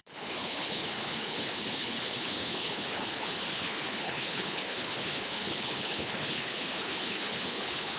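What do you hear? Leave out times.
Steady rushing of a tall waterfall, a continuous hiss of falling water.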